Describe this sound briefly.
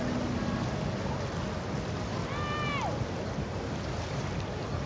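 Steady background of boat engines running and water sloshing, with wind on the microphone.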